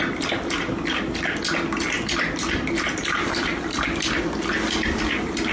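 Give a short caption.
French bulldog lapping water from a metal bowl in a quick, unbroken run of wet laps, drinking greedily without a pause.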